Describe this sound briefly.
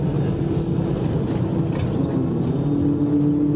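Cabin noise of an Airbus A320-214 taxiing after landing, heard from a window seat: a steady engine drone with a low hum.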